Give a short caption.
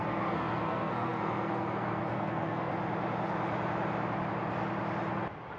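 A motor vehicle engine running steadily nearby, with a constant low hum over road and traffic noise.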